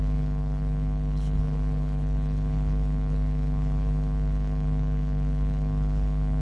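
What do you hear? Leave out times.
Loud, steady electrical mains hum on the microphone and sound system: an unchanging low buzz with a ladder of overtones. Faint voices murmur underneath.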